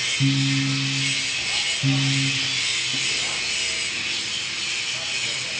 Gamelan Factory - Solo, Laban, Kec. Mojolaban, Kabupaten Sukoharjo, Jawa Tengah 57554, Indonésie - Gamelan Forge
Solonese workers in a Gamelan Forge - grinding, tuning and hammering Gongs.
Jawa Tengah, Indonesia